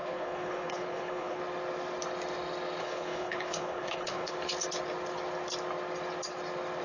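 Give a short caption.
Light clinks and taps of a metal spoon and can against ceramic bowls, scattered irregularly.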